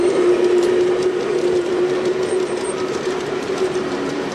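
G-scale model train running along the track: a steady electric-motor hum with light clicking of the wheels over the rails, slowly fading as it moves away.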